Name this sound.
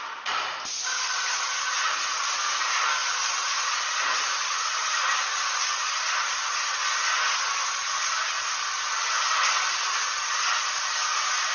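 paint sprayer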